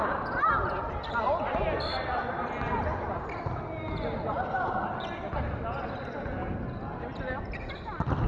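Players' voices calling and talking on a volleyball court, with sharp thuds of the volleyball being struck or hitting the floor. The loudest thud comes about half a second in, and several more follow near the end.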